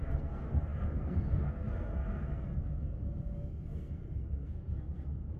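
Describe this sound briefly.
Steady low rumble of an Elizabeth line Class 345 train running at speed, heard from inside the carriage.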